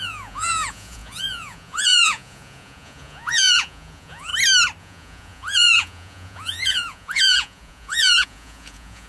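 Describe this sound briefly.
Newborn kittens, about five or six days old, mewing.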